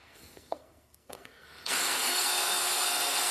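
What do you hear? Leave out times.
Hand drill boring an eighth-inch stop hole through a cracked cast iron saw foot.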